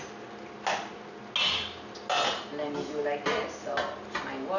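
Metal kitchenware clanking at a steel stockpot: about six sharp knocks of a utensil or lid against the pot as the boiling pasta is checked, the loudest about one and a half seconds in.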